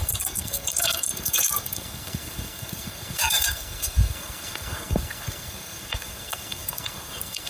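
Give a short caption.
Liquid poured from a metal bottle into a pot, trickling and dripping.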